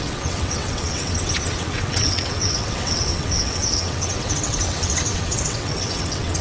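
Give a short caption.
Outdoor yard ambience: small birds chirping in short, high, repeated notes over a low steady rumble, with scattered faint ticks.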